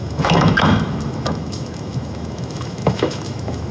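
A wooden door being opened, with two short sounds close together about half a second in, answering a knock. Two faint brief clicks follow near the end.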